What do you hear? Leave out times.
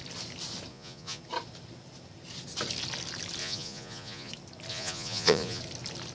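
Wooden spatula stirring and tossing fettuccine in a thick cream sauce in a nonstick pan: wet stirring noise with a few sharp knocks of the spatula against the pan.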